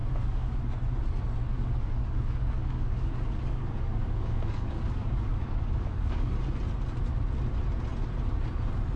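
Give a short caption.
Cabin noise of a Class A motorhome on the move: a steady, loud low engine and road rumble, with occasional light rattles.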